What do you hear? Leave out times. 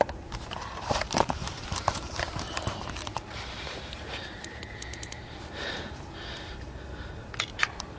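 Rustling and knocking of a handheld camera being moved about.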